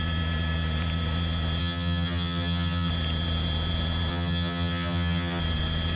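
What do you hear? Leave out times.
A steady low hum with several faint, thin high tones above it, unchanging throughout.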